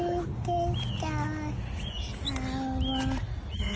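A toddler's voice singing a string of drawn-out, steady notes, a few held for nearly a second, with short high bird chirps between them.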